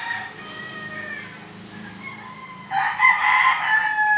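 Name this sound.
rooster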